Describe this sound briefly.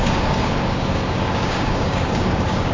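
Mercedes-Benz Citaro C2 Ü Hybrid city bus with Voith automatic gearbox driving, heard on board.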